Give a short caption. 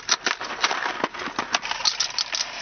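Dry penne pasta rattling out of a cardboard box and dropping into a pot of boiling water, a long run of small rapid clicks over a steady hiss.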